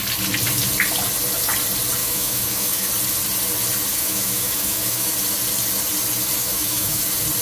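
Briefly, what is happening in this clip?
Kitchen faucet running steadily into a stainless steel sink and a glass bowl while wheat dough is rinsed under the stream to wash out its starch.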